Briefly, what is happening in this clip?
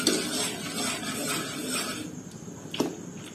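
Wire whisk stirring hot milk in a steel pot, its wires clinking and scraping against the metal sides as custard mix goes in.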